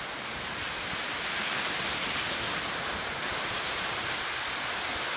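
Small sea waves washing onto a rocky shore, a steady surf hiss that swells gently and eases, with wind rumbling on the microphone.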